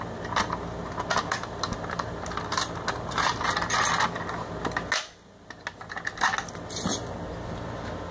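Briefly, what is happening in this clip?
Resetting a Simplex 4251-20 single-action fire alarm pull station: a key jingling and turning in its lock and the pull-down handle being pushed back into place. The result is a run of small metal clicks and rattles.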